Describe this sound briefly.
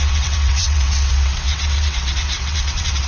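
Colored pencil scratching across sketchbook paper in quick back-and-forth shading strokes.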